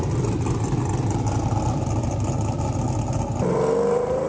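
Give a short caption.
LS V8 in a Chevrolet Silverado pickup running on a chassis dyno, with a rough, choppy idle typical of a low-lobe-separation cam.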